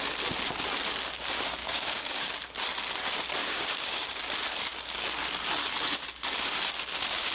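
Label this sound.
packaging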